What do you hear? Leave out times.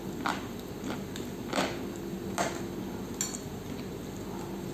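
Close-up biting and chewing of a chocolate-coated dessert.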